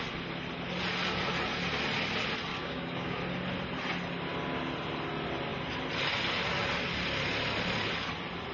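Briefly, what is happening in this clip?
Plasser & Theurer 09-3X track tamping machine at work: a steady diesel-and-hydraulic drone.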